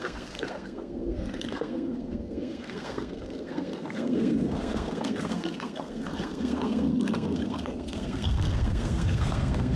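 Water splashing and swishing as a hooked brown trout is played and drawn in through a shallow creek, with many small clicks from a spinning reel being cranked. A low rumble on the microphone near the end.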